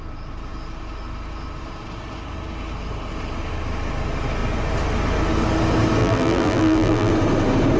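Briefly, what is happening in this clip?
A works train of diesel locomotives hauling track machines, among them a DGS 92 N dynamic track stabiliser, passes close by: the engine hum and wheel-on-rail noise grow louder, peak and fade.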